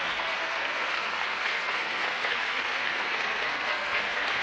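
Audience applauding, a steady wash of clapping.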